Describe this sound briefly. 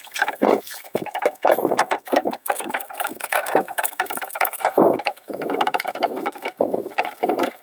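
A sponge scourer scrubbing a plastic computer case part in a sink of soapy water, with quick, irregular rubbing strokes and some splashing.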